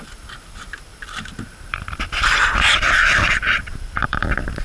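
A pike thrashing in a landing net as it is swung out of the lake into a canoe: a rush of splashing water a little after two seconds in, then a quick run of knocks and thumps against the canoe near the end.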